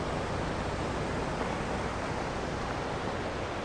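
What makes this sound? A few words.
river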